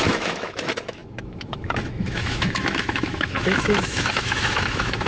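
Plastic bags crinkling and rustling as things are handled, with scattered small clicks and knocks.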